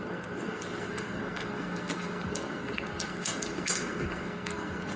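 Close-up chewing of crispy fried chicken: quiet mouth sounds with scattered crisp clicks, and two sharp, louder clicks close together about three and a half seconds in.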